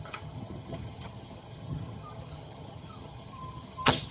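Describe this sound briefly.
Magnets snapping together through an RV windshield, holding a Magne Shade sunshade against the glass.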